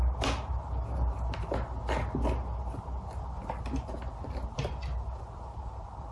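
Scattered light scratches and taps of a cat's paws and claws on a corrugated cardboard scratcher, over a low steady hum.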